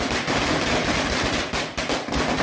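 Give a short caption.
A 10,000-wala string of firecrackers going off: a dense, continuous rapid-fire crackle of small bangs.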